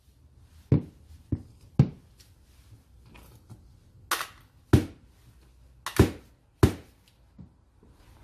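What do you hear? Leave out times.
A hammer and a rubber mallet knocking on the red motor housing of a Keyang ACT-100SN angle grinder to drive out its motor parts during disassembly. The knocks are sharp and come irregularly, some in quick pairs, with brief rustling of parts being handled in between.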